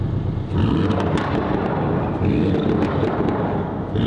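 Porsche 718 Boxster GTS's 2.5-litre turbocharged flat-four, on an aftermarket exhaust and tune, idling and then revved hard in neutral in three surges from about a second in, with crackling pops from the exhaust.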